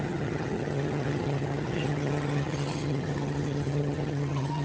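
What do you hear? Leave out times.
Engines and exhausts of lowered cars running at low speed as they crawl past.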